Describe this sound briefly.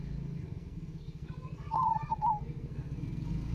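Local zebra dove (perkutut) cooing.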